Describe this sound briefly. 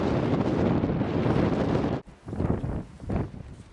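Strong wind buffeting the microphone.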